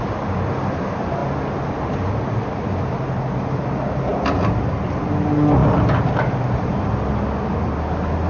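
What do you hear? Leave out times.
Steady low rumble of urban road traffic and engines.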